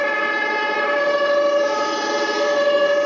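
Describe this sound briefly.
Siren from the sound module of a radio-controlled model fire engine.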